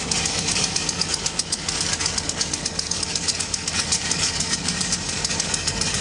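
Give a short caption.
Two EMD SD70M diesel-electric locomotives, 16-cylinder two-stroke engines, run close by as a freight train creeps slowly and comes to a stop.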